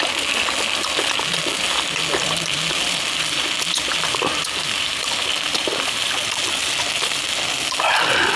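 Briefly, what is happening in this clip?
Close-up eating sounds of grilled pork rib being chewed and gnawed: scattered sharp wet clicks and smacks over a steady high background hiss.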